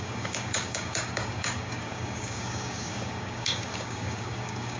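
A cockapoo licking a person's arm: a quick run of about six short wet clicks in just over a second, then one more about two seconds later, over a steady low hum.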